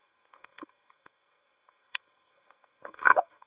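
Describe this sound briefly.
Water sound picked up by a GoPro held underwater: scattered clicks, knocks and gurgling as water moves against the camera.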